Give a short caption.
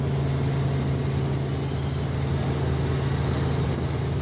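Helicopter engine and rotors heard from inside the cabin in steady forward flight: a loud, even drone with a strong low hum that does not change.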